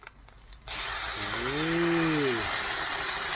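Food sizzling in hot oil in a wok, a steady loud hiss that starts abruptly about half a second in. A man's short rising-and-falling hum sounds over it.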